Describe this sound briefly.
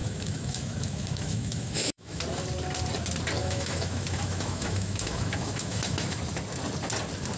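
Cattle-pen ambience: scattered sharp clicks and rustles over a steady high hiss, with a dove cooing faintly now and then.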